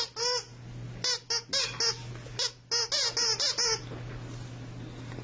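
Squeaker in a plush dog toy squeezed by hand, giving about a dozen short, high squeaks in quick runs that stop about four seconds in.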